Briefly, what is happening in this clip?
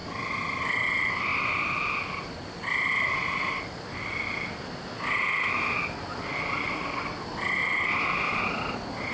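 A chorus of frogs calling without pause.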